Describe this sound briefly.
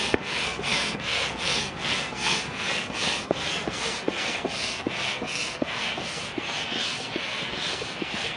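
A manual air pump inflating an air tent's inflatable beams.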